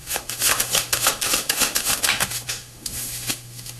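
A tarot deck being shuffled by hand: a quick run of card clicks and slaps for about two seconds, then a few fainter ones.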